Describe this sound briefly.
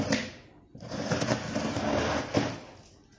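Scissors drawn along the packing tape on a cardboard box, cutting in two long scraping strokes.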